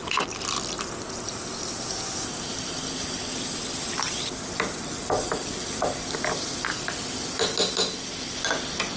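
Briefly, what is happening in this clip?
A spoon clinking and tapping against a small glass while a drink of lemon, honey and sparkling water is mixed, with liquid dripping.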